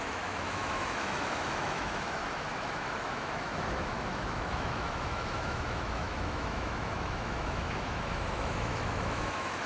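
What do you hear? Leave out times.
Street traffic noise.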